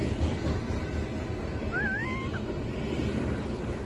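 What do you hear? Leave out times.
Freight train's covered hopper cars rolling past close by, a dense rumble and clatter of wheels on rail with a few brief high squeals.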